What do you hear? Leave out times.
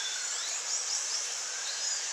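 Outdoor backyard ambience: many short bird chirps, on and off throughout, over a steady background hiss.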